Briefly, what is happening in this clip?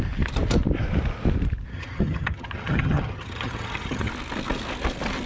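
Motobecane HAL Boost Eagle mountain bike ridden over rocky singletrack: tyres crunching and thumping unevenly over rocks and the bike rattling.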